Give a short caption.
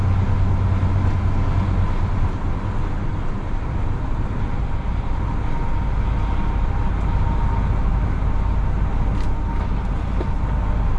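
DAF XF truck running on the road, its engine and road noise a steady low drone.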